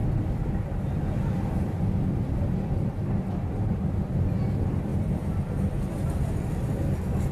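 A car driving slowly in city traffic: a steady low rumble of engine and tyre noise.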